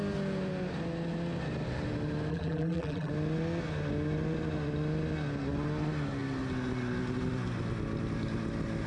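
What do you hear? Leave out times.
Arctic Cat snowmobile's two-stroke engine under way.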